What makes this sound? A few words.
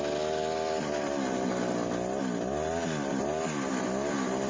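small engine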